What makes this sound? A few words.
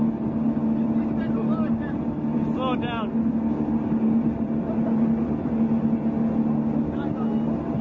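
boat engine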